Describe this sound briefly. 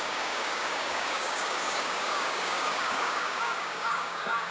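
Shallow river rapids rushing over stones.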